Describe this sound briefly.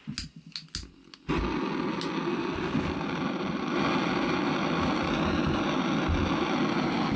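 Gas burner torch: a few sharp clicks.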